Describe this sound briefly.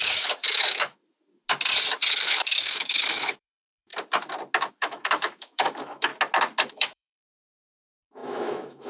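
Small metal magnetic balls clicking as they snap onto a slab of magnetic balls.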